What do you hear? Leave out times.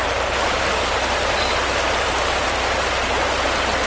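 Steady outdoor background hiss with a low hum underneath, unchanging throughout.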